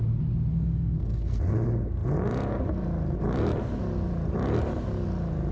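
A car engine idling with a deep steady note, then revved three times, each rev rising in pitch and falling back, about a second apart.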